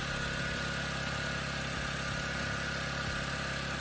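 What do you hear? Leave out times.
2009 Honda Civic's four-cylinder engine idling steadily with the radiator open, run to purge air from the freshly refilled cooling system.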